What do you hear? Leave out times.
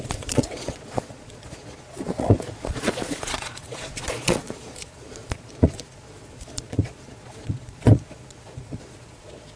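Irregular clicks and knocks of hands working on a convertible-top hydraulic pump unit, its hoses and fittings being pulled and handled.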